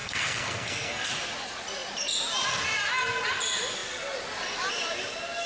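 Basketball dribbled on a hardwood gym floor, with a cluster of short sneaker squeaks in the middle and crowd voices around the court.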